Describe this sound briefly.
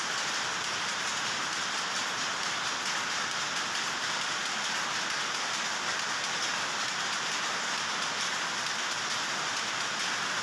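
Power looms running: a dense, steady clatter of many rapid overlapping beats with no let-up.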